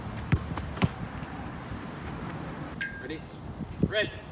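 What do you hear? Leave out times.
Soccer ball strikes on a grass training pitch.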